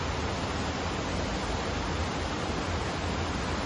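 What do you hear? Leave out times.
Steady rush of water pumped in a thin sheet up the padded slope of an indoor sheet-wave surfing simulator, an even hiss at a constant level with a low hum underneath.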